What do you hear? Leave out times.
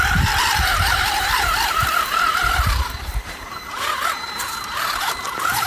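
WLtoys 12428 RC crawler's electric motor and gearbox whining, rising and falling quickly with the throttle as it crawls over rocks and sand.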